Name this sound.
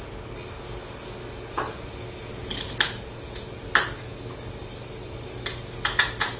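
clicks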